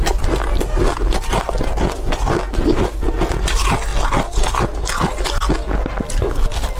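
A block of frosty, snow-textured ice being bitten and chewed right at a clip-on microphone: dense, irregular crunching and crackling.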